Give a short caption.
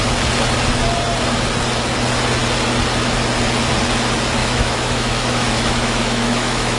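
A tractor-trailer tanker truck's diesel engine running with a steady low drone as it pushes through deep floodwater, under a constant rush of churned water from its bow wave.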